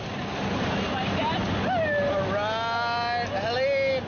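Steady engine and wind noise in a skydiving plane's cabin during the climb. Over it, from about a second in, a woman's voice gives high excited squeals, one of them long and held, without words.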